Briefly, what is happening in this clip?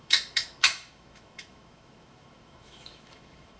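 A carbonated energy-drink can being cracked open.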